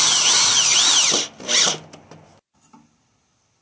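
Power drill driving a screw into a wooden frame, its motor pitch rising and falling several times before it stops about one and a half seconds in, followed by one short final burst.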